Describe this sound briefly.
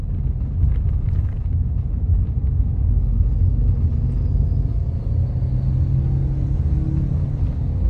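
Steady low rumble of a road vehicle driving along.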